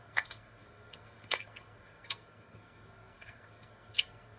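Close-miked eating sounds: scattered wet lip smacks and mouth clicks, about five sharp ones spread out, as fried chicken is eaten and sauce is licked from the fingers.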